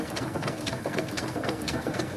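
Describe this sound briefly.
Burrell Gold Medal steam tractor running, its motion work and valve gear giving a fast, even mechanical clatter.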